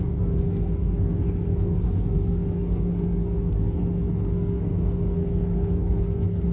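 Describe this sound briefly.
Airbus A320-family airliner's twin jet engines at taxi power, heard from inside the cabin.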